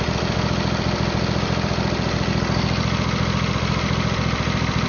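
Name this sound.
lawn tractor engine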